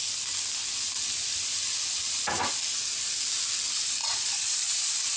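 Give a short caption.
Chopped onion and bacon frying in oil in a nonstick frying pan, sizzling, with scattered clicks and scrapes from stirring.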